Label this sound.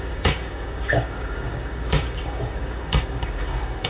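toy doll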